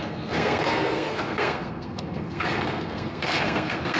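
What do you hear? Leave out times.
Irregular clanks, rattles and scrapes of steel framing being handled and fitted on a metal barn frame, in short bursts.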